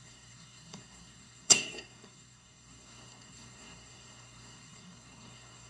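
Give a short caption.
Metal kitchenware clinking.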